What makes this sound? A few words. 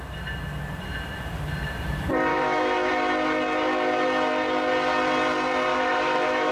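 train horn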